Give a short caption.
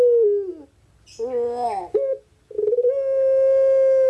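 Puter pelung crowing dove (Streptopelia risoria) giving its drawn-out crowing coo.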